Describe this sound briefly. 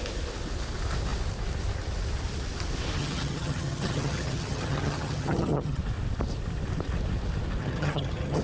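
Wind buffeting the microphone of a body-worn action camera while riding fast down a groomed ski slope, a steady heavy rumble. Now and then the edges scrape briefly on the packed snow.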